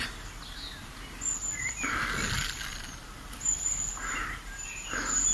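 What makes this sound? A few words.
porcupine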